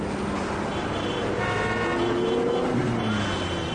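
Road traffic: a passing vehicle's engine rising in pitch, with a horn sounding for about a second midway.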